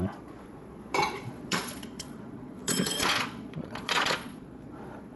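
Metal hand tools clanking and clinking in a steel tool-chest drawer as someone rummages through it: about five sharp clatters, the loudest, about three seconds in, ringing briefly.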